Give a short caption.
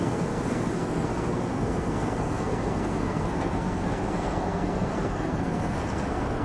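1996 Nova Bus RTS-06 transit bus heard from on board: its Detroit Diesel Series 50 diesel engine and Allison VR-731 automatic transmission running steadily, with whining tones that rise and fall in pitch.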